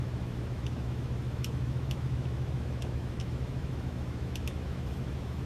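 Scattered light clicks, about seven, of beads, chain and tools being handled in jewelry making, over a steady low hum.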